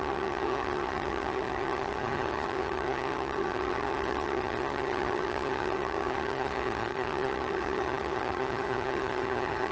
Unitop Optima ul.Struga, Łódź, Polska - Candy Factory - Unitop Optima
sound record on Struga street, behind the fence of factory